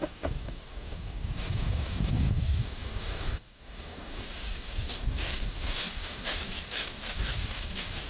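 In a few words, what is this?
insects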